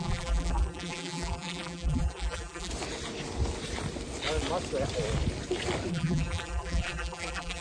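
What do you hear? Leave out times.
Ducks quacking faintly, the racket coming from the duck pens, with a few low bumps on the microphone.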